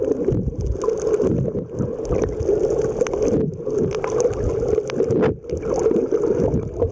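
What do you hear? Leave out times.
Muffled underwater water noise, heard from just below the surface: a steady churning rush with uneven low surges.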